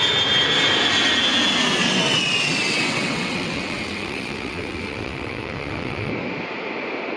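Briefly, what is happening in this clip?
Boeing E-3A AWACS's four TF33 turbofan jet engines on low approach, growing louder with a steady high whine.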